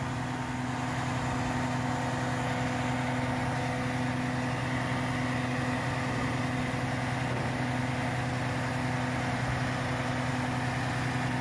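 Grapple truck's diesel engine running steadily at idle, driving the hydraulic knuckle-boom loader as it swings a stick of rail, with a steady hum throughout.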